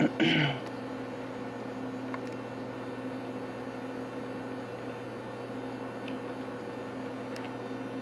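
A steady low electrical hum with a faint hiss, after a brief spoken word right at the start.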